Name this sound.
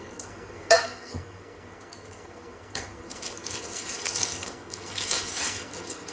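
plate and foil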